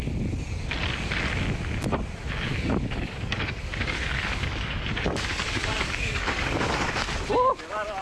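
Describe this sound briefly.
Mountain bike riding down a dirt trail, heard from a bike- or rider-mounted action camera: steady wind buffeting the microphone, tyre rumble and the rattle and knocks of the bike over rough ground.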